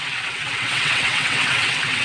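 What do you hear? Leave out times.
Pointed gourd (potol) strips sizzling in hot mustard oil in a pan, freshly added to the tempering.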